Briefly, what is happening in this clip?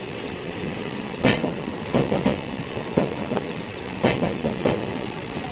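Train running at speed, heard from on board: a steady rumble of wheels on rail with frequent, irregular clacks and knocks over the track.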